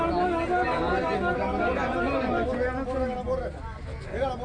Cochin, river road, Fishmarket
India, Kerala, Cochin, fish